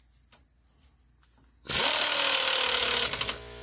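Pneumatic wrench running in one burst of about a second and a half, with a slightly falling whine, as it drives in the brake caliper mounting bolts. Just after it stops, a steady motor hum starts up.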